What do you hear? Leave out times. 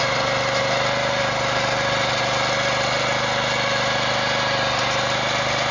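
Pasquali XB40 two-wheel tractor's petrol engine running steadily under load as it drives a rotary plough through the soil.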